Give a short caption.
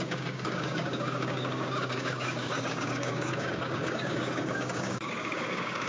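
Kobelco crawler excavator running and compacting freshly dug ground, with its engine hum under a fast, continuous rattling clatter.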